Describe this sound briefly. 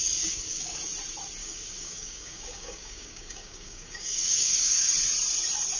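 Kitchen tap running into the sink while dishes are rinsed.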